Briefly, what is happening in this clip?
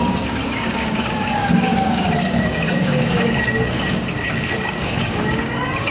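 Water rushing steadily from a handheld shower head as a dog is rinsed in a concrete sink.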